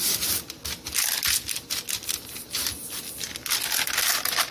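Parchment paper crinkling and rustling in irregular bursts as a cup is pressed and twisted down through chilled cookie dough lying on it.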